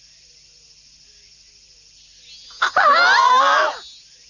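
A faint, steady high insect buzz, then about three seconds in a loud outburst of several voices shrieking at once for about a second.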